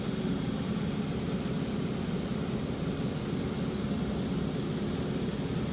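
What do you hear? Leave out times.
Banana vibrating screen running empty on a test bench: steady, unchanging mechanical noise of its motor-driven exciters and shaking deck.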